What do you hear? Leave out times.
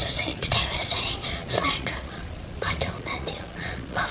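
A girl whispering softly in short, breathy phrases, with brief pauses between them.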